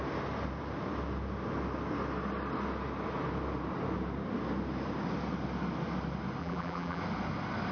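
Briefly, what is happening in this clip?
Kyoto Tango Railway KTR8000 diesel railcar's engines running hard as the train pulls away along the track.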